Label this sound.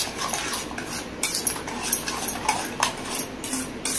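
spoon and bowl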